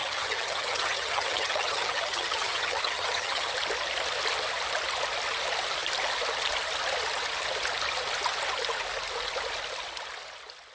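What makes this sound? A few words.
waterfall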